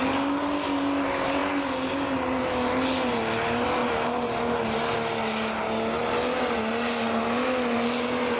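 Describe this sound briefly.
Turbocharged diesel Pro Stock pulling tractor running flat out under load as it drags the sled.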